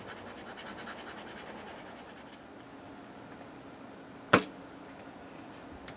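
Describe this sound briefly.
Small styrene plastic pieces clicked down and tapped on a cutting mat, a few sharp clicks.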